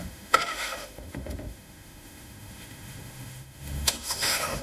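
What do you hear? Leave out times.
Spoon stirring spice-coated fried potatoes around a non-stick pan with oil sizzling, scraping against the pan.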